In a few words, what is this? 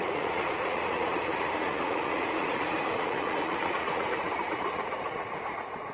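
train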